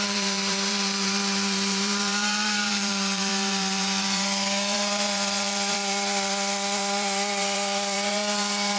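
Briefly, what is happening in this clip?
Two-stroke chainsaw running at full throttle while its bar cuts through lake ice, the engine note steady and dipping slightly a few times as the cut loads it.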